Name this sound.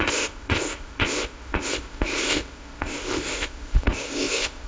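scratching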